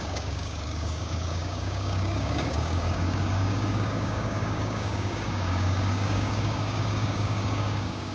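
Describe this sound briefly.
Diesel tractor engines running hard under load, the revs swelling and easing several times, as a tractor bogged in loose sand strains to pull free and fails.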